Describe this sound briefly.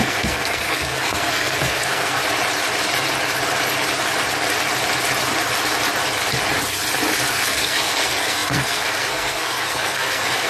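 Chinese kale stir-frying in a hot wok, a steady sizzle, with occasional light knocks of a wooden spatula against the pan.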